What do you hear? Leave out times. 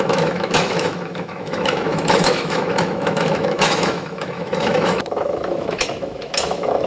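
Antique washing machine gearing and wooden dolly agitator being worked.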